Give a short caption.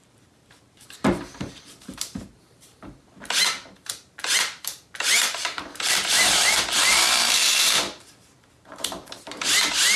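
Milwaukee M18 compact hammer drill/driver running unloaded in two trigger pulls in the latter part, its motor pitch sliding up and down with the trigger. Before that come scattered clicks and knocks from the drill, battery pack and plastic case being handled.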